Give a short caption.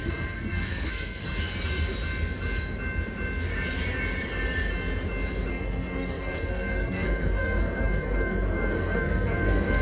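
A freight train's cars rolling steadily past a grade crossing, with a steady high wheel squeal.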